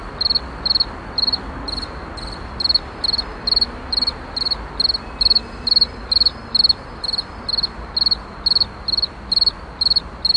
Cetatuia Park, Klausenburg, Rumänien - Cluj, Cetatuia, evening crickets
At the cetatuia hill. The sounds of local crickets in the evening.
international city scapes - field recordings and social ambiences